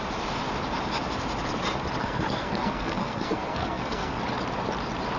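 Boston Terrier mother licking and nuzzling her newborn puppy on a towel: soft, irregular wet clicks and rustles, a few a little louder about two to two and a half seconds in, over a steady background hiss.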